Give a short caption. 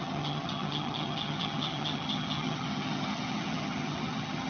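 Road traffic passing.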